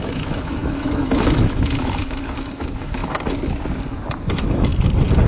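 Mountain bike descending a dirt trail: tyres rolling over the ground, with sharp knocks and rattles from the bike over bumps, and wind buffeting the camera microphone. It gets louder near the end.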